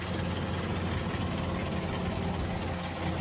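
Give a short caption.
Kubota DC-105X combine harvester's diesel engine running steadily under load as the machine cuts and threshes rice, a loud constant drone with a steady hum, dipping briefly a few times.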